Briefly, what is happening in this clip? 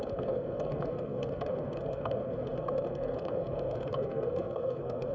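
Bicycle rolling steadily along a paved path, picked up by a camera riding on the bike: a continuous hum of tyres and drivetrain with frequent light ticks and rattles.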